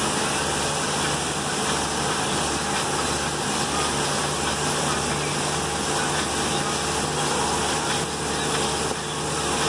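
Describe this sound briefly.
Motorboat engine running steadily at towing speed, with the rushing water of its churning wake.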